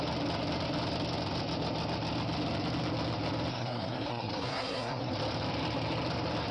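347 cubic-inch small-block Chevrolet V8 with angle-plug Bowtie heads idling steadily, loud and close. A brief rush of hiss comes in about five seconds in.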